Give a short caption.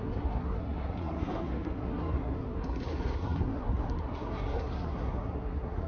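Wind rumbling steadily on the microphone, with scattered faint clicks and rustles of handling.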